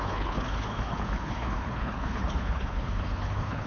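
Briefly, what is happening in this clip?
Steady street traffic: cars driving past and a low engine hum underneath, with no distinct separate events.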